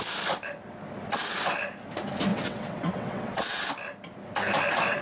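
Arc welder laying short tack welds on the steel tube legs of a kettle-grill stand: four separate bursts of arc noise, each about half a second long.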